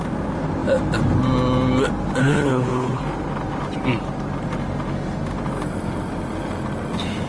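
Steady low rumble of a car's engine and tyres heard from inside the cabin while driving. There is a sharp knock about half a second in, then a person's drawn-out, wavering voice for about two seconds.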